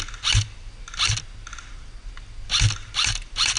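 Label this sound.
airsoft gun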